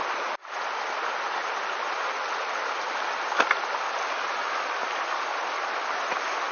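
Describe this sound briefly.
Insects singing in a steady, high-pitched drone, with a few faint clicks.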